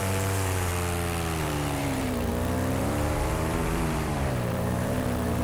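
Polini Thor 202 single-cylinder two-stroke paramotor engine and propeller running in flight, its engine note dipping and rising a few times as its speed changes.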